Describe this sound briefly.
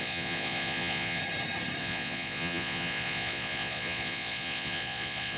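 Petrol-engined walk-behind concrete floor saw running steadily, its water-fed blade wet-cutting into a concrete floor.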